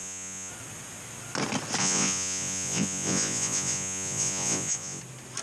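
Clicks and knocks of a spinning rod and reel being worked while a jerkbait is fished: a quick cluster about one and a half seconds in, a sharp click a second later, and scattered lighter ticks after that. Under them runs a faint steady low hum.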